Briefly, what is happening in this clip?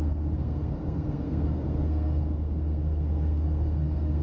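Steady low rumble of jet engines and rushing air heard inside an airliner's cabin during the climb after takeoff.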